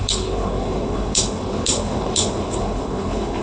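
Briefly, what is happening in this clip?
Adjustment turret knobs on a BSA 4-16x44 rifle scope being turned by hand: about seven sharp, separate clicks at uneven spacing.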